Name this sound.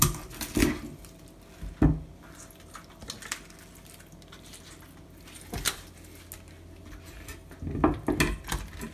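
water tap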